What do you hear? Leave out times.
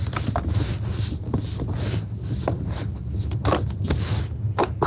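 Hands crushing and crumbling dry, crispy grey blocks into powder: irregular gritty crunches and crackles with a patter of falling crumbs.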